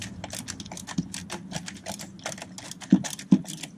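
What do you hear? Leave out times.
Hand ratchet clicking in a fast, even run of sharp clicks as it turns a deep 13 mm socket on an extension, backing a starter-motor bolt out by hand, over a low steady hum.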